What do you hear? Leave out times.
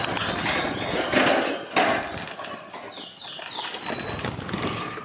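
European goldfinches fluttering their wings in a cage.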